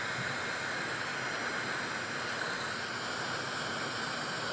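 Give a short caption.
Wagner heat gun running on high, its fan and element blowing a steady rushing hiss with a constant whine in it, as hot air is played across a hazy headlight lens to clear it.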